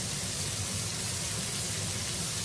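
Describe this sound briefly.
Flour-coated chicken pieces deep-frying in a wide pan of hot oil: a steady, dense sizzle.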